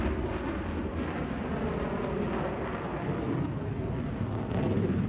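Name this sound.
jet engine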